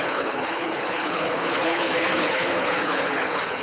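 Winged dirt-track sprint cars' V8 engines running hard at racing speed, a dense, steady engine noise from several cars at once.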